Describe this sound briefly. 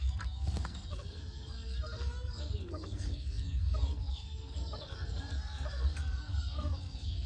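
A clutch of baby green parakeets calling together in a dense, rapid, high chatter.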